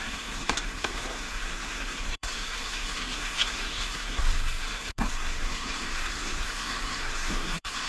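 Food sizzling steadily in a frying pan, with a few faint clicks of a spoon.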